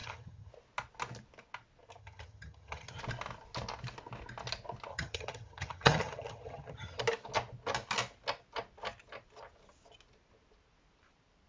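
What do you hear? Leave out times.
Sizzix Big Shot die-cutting and embossing machine being hand-cranked, a dense run of clicks and creaks as the plates and 3D embossing folder roll through.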